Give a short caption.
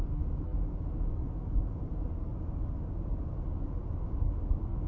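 Steady low rumble of tyre and engine noise heard inside a car cabin cruising at highway speed, about 60 mph.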